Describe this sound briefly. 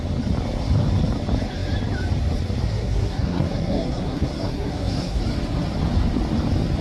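Low, uneven rumble of wind buffeting the microphone, mixed with boat motor noise on the water.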